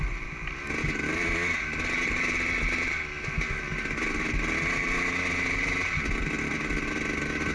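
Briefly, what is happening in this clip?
2003 Suzuki RM 250's two-stroke single-cylinder engine heard from on board while the bike is ridden hard: the pitch climbs through each gear and drops back at shifts and corners, over and over. Short knocks and clatter from the bike hitting bumps come through alongside.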